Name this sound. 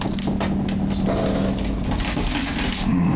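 plastic packaging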